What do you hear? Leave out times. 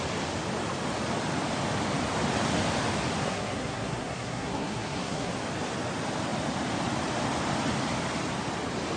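Gulf of Mexico surf breaking and washing up the beach.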